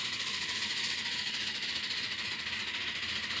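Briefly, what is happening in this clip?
A 1/8-scale live-steam PRR K4sa Pacific locomotive and its train of riding cars running on the track, getting steadily louder as it approaches.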